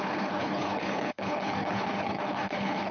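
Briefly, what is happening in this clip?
Steady mechanical hum of laboratory equipment: an even whir with a few steady tones in it.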